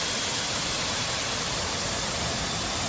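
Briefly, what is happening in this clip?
Steady rush of wind and turbofan engine noise through the open paratroop door of a C-17 in flight.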